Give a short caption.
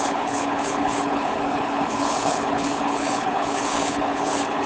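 Airbrush spraying paint in short hissing bursts that start and stop many times as the trigger is worked, over a steady motor hum.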